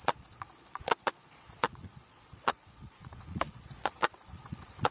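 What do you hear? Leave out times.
A steady, high-pitched chorus of summer insects, with irregular footsteps of someone walking over grass and dirt.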